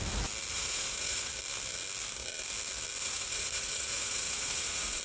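MIG (GMAW) welding arc running a downhill root pass on steel pipe with .035 hard wire and 75/25 shielding gas: a faint, steady hiss.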